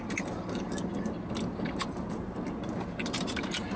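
Eating sounds: scattered faint clicks and smacks of chewing fried chicken wings and licking fingers, over a low steady hum.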